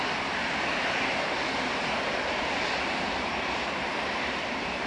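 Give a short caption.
Boeing 737-800's CFM56-7B turbofan engines at takeoff thrust during the takeoff roll and climb-out.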